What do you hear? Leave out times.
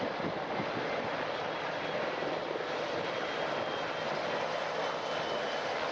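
A formation of helicopters flying past low, giving a steady, loud rush of turbine and rotor noise.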